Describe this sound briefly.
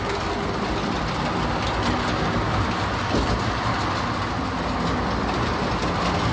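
HO scale model trains running on their track: a steady rolling rattle of small wheels on rails with a low electric motor hum underneath.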